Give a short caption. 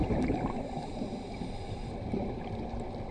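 A scuba diver breathing through a regulator underwater.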